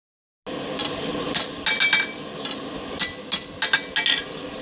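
Hand hammer striking the end of a steel bar on a steel anvil while forging it. There are about nine sharp, ringing blows in uneven groups, starting about half a second in.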